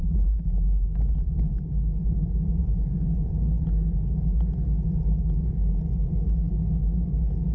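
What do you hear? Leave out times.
Steady low rumble of road vibration and wind noise picked up by a camera mounted on a bicycle riding up a rough gravel-and-tarmac track, with faint scattered ticks.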